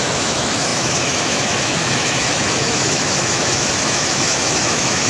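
Mountain stream cascading over boulders: a steady rush of white water.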